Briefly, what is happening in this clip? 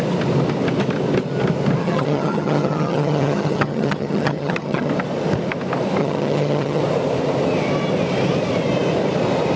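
Miniature railway passenger train running along the track: a steady rumble of its wheels on the rails.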